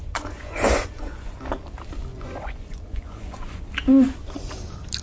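A person slurping and chewing instant noodles in a creamy sauce, with a noisy slurp about half a second in and wet chewing after it. Near the end comes a short, loud vocal sound from the eater.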